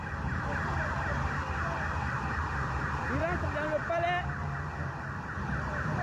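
Sirens of a motorcade's police escort sounding together, a fast repeating yelp of overlapping pitch sweeps, with a voice heard briefly about three seconds in.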